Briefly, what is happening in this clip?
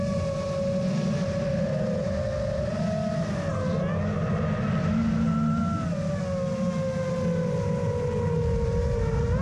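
FPV racing quadcopter's motors and propellers whining.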